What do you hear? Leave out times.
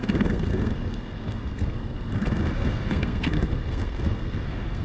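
Wind buffeting the microphone of a camera riding along on a bicycle, mixed with tyre and road noise on the asphalt and a few short knocks from bumps.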